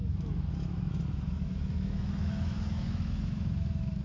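Small motorcycle engine running along a dirt road close by, over a steady low rumble.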